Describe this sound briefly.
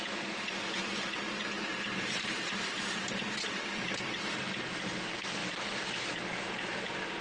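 Steady road and tyre noise heard inside a car driving on a snowy road, with scattered sharp clicks and ticks throughout.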